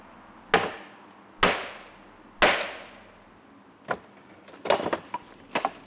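Wooden framing struck hard during demolition: three loud blows about a second apart, then a few lighter knocks and a quick clatter of wood.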